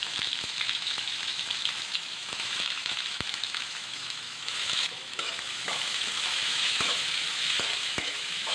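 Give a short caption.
Sliced red onions sizzling steadily in hot oil in a wok, being stir-fried.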